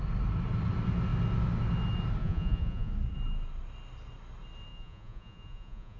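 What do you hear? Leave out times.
MAN truck's diesel engine running, heard from inside the cab.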